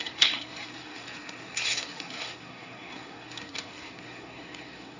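Clear plastic bag crinkling and hard plastic model-kit sprue parts clicking as the parts are handled and pulled from the bag: a brief rustle about half a second in and a longer one around two seconds in, with a few faint ticks later. A faint steady hum lies underneath.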